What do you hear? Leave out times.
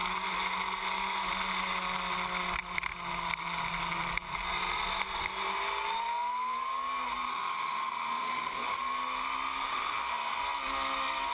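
2008 Yamaha R6's inline-four engine running hard on track, its pitch swinging down and back up several times as the throttle closes and opens through the corners.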